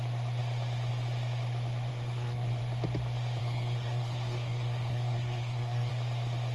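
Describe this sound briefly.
Maxtor MaXLine Pro 500 7200 RPM hard drive spinning with a steady hum over a hiss. Its heads seek with short clicks.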